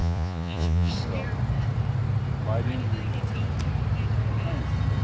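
Low, steady rumble of three approaching GE diesel road locomotives, a Dash 8-40C and two Dash 9-40CWs, their engines running as the train draws near, briefly louder about half a second in.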